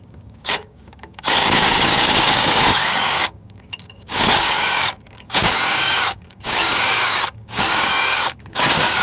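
Cordless impact driver with a 13 mm socket backing out the crank pulley bolts on a 5.2L V8. One longer burst comes about one and a half seconds in, then five short bursts, each rising and falling in pitch as the motor spins up and winds down.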